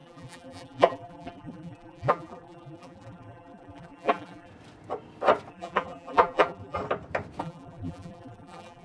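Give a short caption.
Irregular sharp metal clicks and knocks from hand tools and gloved hands working at the upper mount of a truck's rear shock absorber, some coming in quick clusters.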